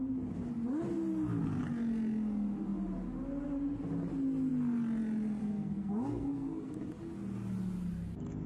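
Supercar engines revving and driving past, among them a Lamborghini Huracán Performante's V10, loud throughout. The engine note jumps up sharply twice and slides down slowly in between.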